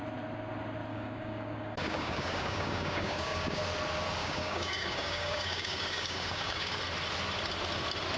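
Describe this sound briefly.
Diesel engine of a tracked feller buncher running steadily under load.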